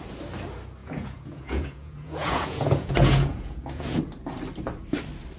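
A wooden interior door being handled and swung as someone walks through it: a series of knocks and scrapes over a low rumble, the loudest about three seconds in.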